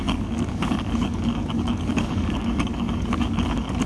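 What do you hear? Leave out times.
Background noise of a large supermarket heard while walking through it: a steady low hum with frequent small, irregular clicks and rattles.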